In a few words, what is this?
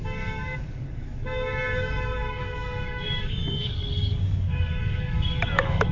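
car horn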